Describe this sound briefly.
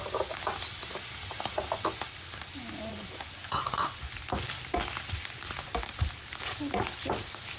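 Sliced mushrooms, and later chopped onion, sizzling in oil in a nonstick frying pan while a wooden spatula stirs them. There are frequent sharp taps and scrapes of the spatula against the pan.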